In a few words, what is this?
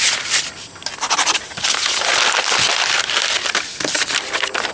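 paper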